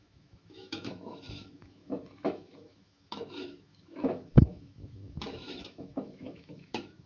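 A spoon stirring a wet vegetable curry in a metal pot, scraping and clinking irregularly against the pot's sides and bottom. One sharper, louder knock comes a little past halfway.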